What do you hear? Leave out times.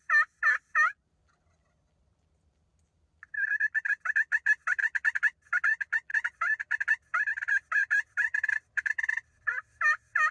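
Hen turkey calling from a hunter's turkey call: a run of about eight yelps.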